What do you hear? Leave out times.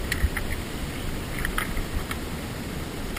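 Mountain bike riding over a dry dirt singletrack: a low rumble of tyres and wind.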